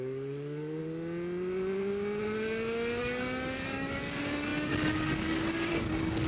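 Motorcycle engine accelerating in one gear, its pitch rising smoothly with no gear change and levelling off about five and a half seconds in, while wind rush grows with speed. The sound cuts off abruptly near the end.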